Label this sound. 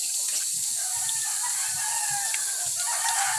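chicken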